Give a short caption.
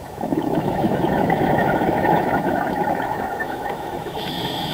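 A scuba diver's regulator breathing underwater, slow and regular.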